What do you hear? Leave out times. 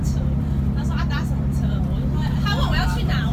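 A woman talking into a microphone on a tour coach, over the coach engine's steady low drone.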